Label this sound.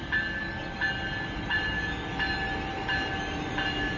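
train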